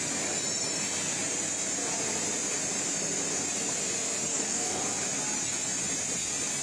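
Automatic hot foil stamping machine for plastic cups running, giving a steady mechanical noise with a high hiss.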